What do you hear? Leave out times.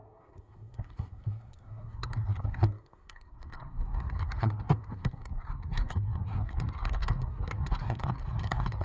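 Mountain bike riding along a dirt trail heard from a head-mounted action camera: a loud, steady low rumble of tyres and wind on the microphone, with many clicks and rattles from the bike over bumps, easing off briefly a few times.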